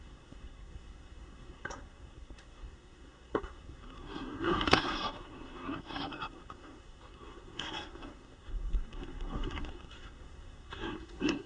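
Old bronze steering pulleys being handled and set into a plastic bucket: scattered knocks, clunks and scrapes, busiest around four and a half seconds in. Near the end, diesel begins pouring from a plastic fuel can into the bucket.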